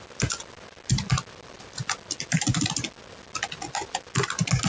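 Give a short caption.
Typing on a computer keyboard: quick runs of keystrokes in bursts, with short pauses between them.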